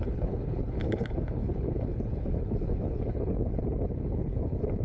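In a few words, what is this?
motorcycle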